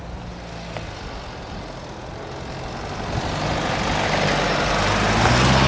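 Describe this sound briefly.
Mercedes-Benz GLB 200 d SUV's four-cylinder diesel engine running at low revs as it crawls over dirt mounds, with tyres crunching on gravel.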